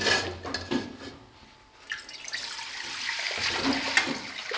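Water poured in a stream into an empty aluminium pressure cooker, splashing on the metal; the pouring starts about two seconds in and grows steadily louder. A short clunk comes at the start.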